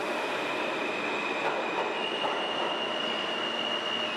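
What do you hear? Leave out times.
New York City Subway R160 train pulling into an underground station and braking, its noise growing louder as it comes alongside. High squeals from the wheels and brakes run over the rumble.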